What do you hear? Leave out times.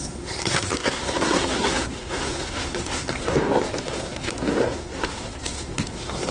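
Dried reformed gym chalk shapes crushed by hand into loose chalk powder: crunching and a soft powdery crumble, with crisp snaps as pieces break, several times.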